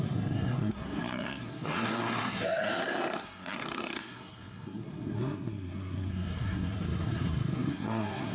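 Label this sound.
dirt bike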